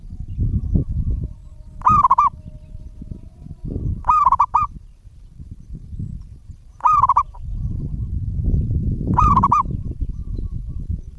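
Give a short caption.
Zebra dove (local perkutut) singing persistently.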